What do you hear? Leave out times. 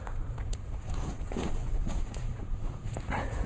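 Footsteps on carpet and handling noise.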